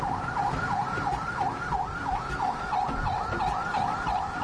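Vehicle siren in fast yelp mode, its pitch sweeping up and down about four times a second, over the low rumble of heavy truck engines.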